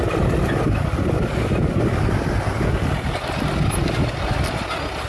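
Tractor engine running while ploughing, mixed with wind noise on the microphone; the sound eases a little toward the end.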